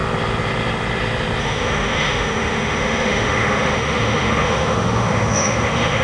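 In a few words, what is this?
bird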